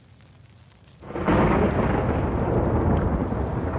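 A sudden, steady rumbling noise effect, like thunder, comes in about a second in after a near-silent pause.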